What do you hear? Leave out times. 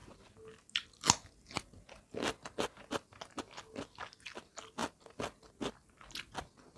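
Close-miked eating by hand: chewing rice and curry with wet lip smacks and many irregular sharp mouth clicks, along with fingers squishing rice on a steel plate.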